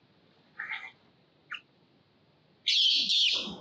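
Infant long-tailed macaque giving two faint short squeaks, then two loud shrill screams close together near the end, trailing off into lower, rougher cries.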